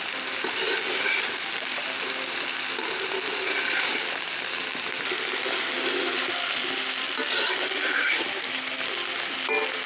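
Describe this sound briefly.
Spiny gourds frying and sizzling in oil in a pan while being stirred with a perforated metal spoon. A few sharp clinks of the spoon against the pan.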